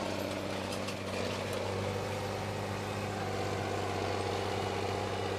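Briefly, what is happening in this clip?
Rába 245 articulated tractor's six-cylinder diesel engine running steadily under load while pulling a cultivator through the soil.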